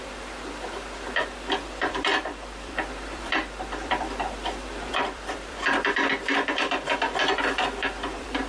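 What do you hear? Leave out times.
3D printer's Z-axis lead screw being turned by hand through its threaded nut on the gantry: quick rasping clicks of thread against thread, in runs with a few lone ticks between.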